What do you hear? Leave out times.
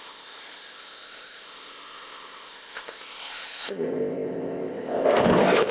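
Car moving slowly through an underground parking garage, heard from inside the cabin: faint steady noise with a thin wavering whine.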